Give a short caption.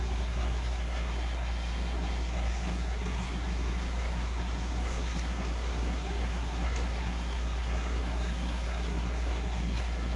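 JR West 221 series electric train running, heard from inside the carriage: a steady low rumble of wheels on rail.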